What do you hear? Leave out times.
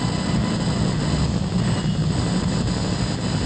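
Steady low background rumble with no speech.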